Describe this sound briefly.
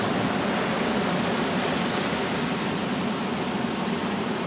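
Ocean surf breaking, a continuous rush of white water.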